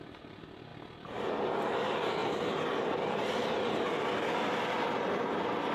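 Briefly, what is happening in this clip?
Hand-held gas torch burning steadily against a hand-forged steel skillet as the pan is heated.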